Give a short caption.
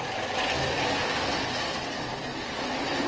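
Magracing model racing car running around the track: a steady mechanical whirr with a gear-like rattle that swells and eases a little as the car laps.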